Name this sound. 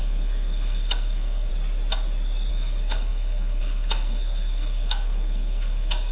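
clock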